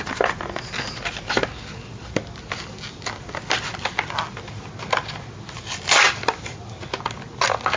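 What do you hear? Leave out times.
Cardboard blister-card toy packaging being torn open by hand: irregular sharp rips and crinkles with short quiet gaps between them.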